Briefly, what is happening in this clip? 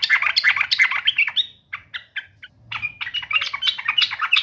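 Yellow-vented bulbul (trucuk) singing in repeated bursts.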